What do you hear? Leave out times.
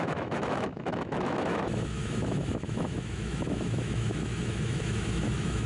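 Wind rushing over the microphone together with the low rumble of engines at sea, changing abruptly at several cuts.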